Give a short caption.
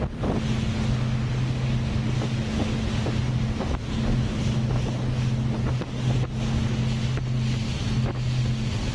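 Rigid inflatable boat running steadily at speed, its engine humming under a constant rush of water along the hull and wind buffeting the microphone.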